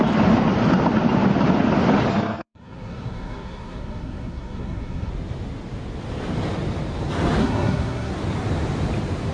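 Storm waves crashing against a seawall in a loud, steady rush that cuts off abruptly about two and a half seconds in. A quieter rush of heavy surf and wind follows and grows louder again about seven and a half seconds in, as breakers pour over a harbour breakwater.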